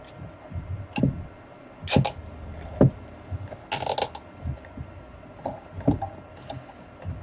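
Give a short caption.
Hands fastening plastic cable ties around a wooden dowel and a plastic suction cup: scattered clicks, taps and knocks of handling.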